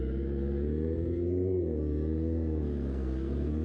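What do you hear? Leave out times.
Motorcycle engine idling.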